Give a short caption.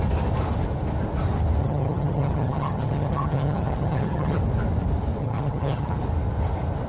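Cabin noise of an intercity coach on the move: a steady engine and road rumble, with scattered short clicks.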